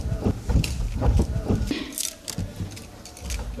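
A hand iron being pushed over cloth on a cot: a run of irregular soft knocks and cloth rustling. It eases off a little past halfway.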